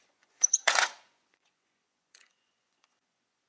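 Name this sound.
toy conveyor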